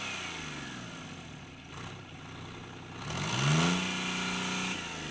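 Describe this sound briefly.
Detroit Diesel 6V92T turbocharged two-stroke V6 diesel running.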